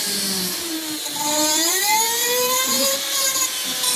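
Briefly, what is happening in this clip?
Foredom flex-shaft rotary tool spinning a Saburrtooth carbide burr against catalpa wood: a motor whine over a gritty grinding hiss.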